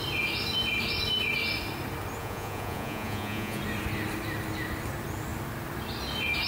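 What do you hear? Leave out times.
Chickadee calling.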